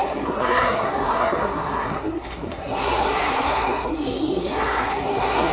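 A large group of young children singing together in unison in phrases a second or two long, a dense mass of voices with no single voice standing out.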